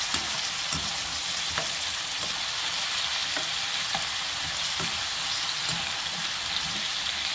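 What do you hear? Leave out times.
Sliced pumpkin sizzling steadily in hot oil in a non-stick frying pan, stirred with a metal spoon that scrapes and clicks against the pan now and then.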